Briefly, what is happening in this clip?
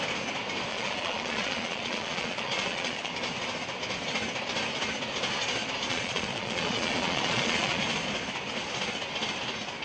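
A train of LHB passenger coaches passing close by at speed, around 130 km/h: a steady loud rush of wheels on rail with wheel clatter.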